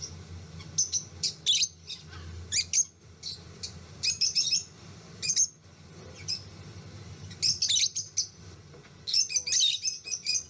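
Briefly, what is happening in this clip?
Featherless parrot chick chirping and squawking in many short, sharp, high calls, some in quick runs, over a faint steady low hum.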